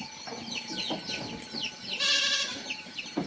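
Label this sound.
goat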